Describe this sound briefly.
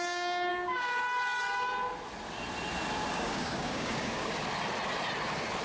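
Electric locomotive horn.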